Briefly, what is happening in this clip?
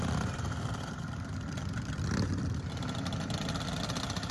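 Yamaha RD350 two-stroke parallel-twin engine in a Lambretta scooter, running through its twin exhausts.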